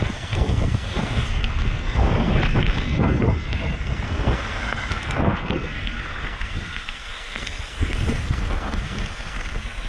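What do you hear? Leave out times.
Wind buffeting the microphone as a mountain bike runs fast downhill, with its tyres rumbling over grass and dirt and frequent short knocks and rattles as the bike hits bumps.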